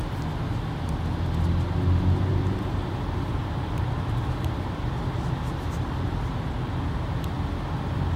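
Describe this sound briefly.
Steady low road and engine rumble from inside a moving car's cabin, driving through a highway tunnel.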